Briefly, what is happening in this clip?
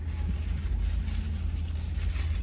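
Steady low hum of a parked car's idling engine heard from inside the cabin.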